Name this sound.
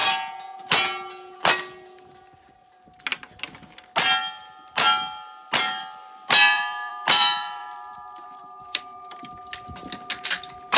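gunshot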